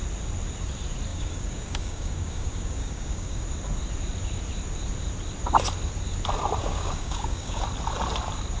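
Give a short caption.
Insects droning steadily at a high pitch.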